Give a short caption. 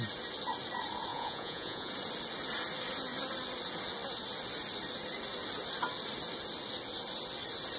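Steady high-pitched insect chorus, unbroken and unchanging in level.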